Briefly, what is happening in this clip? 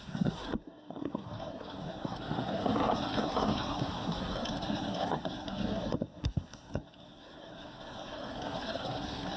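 Rain beating against a window pane: a steady, noisy hiss with a few sharp taps. It cuts off abruptly and resumes several times.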